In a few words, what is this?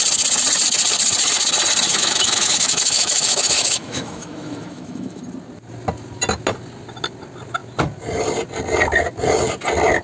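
sharpening stone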